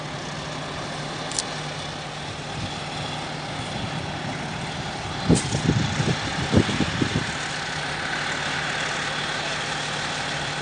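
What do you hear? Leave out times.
M88 armoured recovery vehicle's air-cooled V12 diesel running steadily as the tracked vehicle drives along railway flatcars.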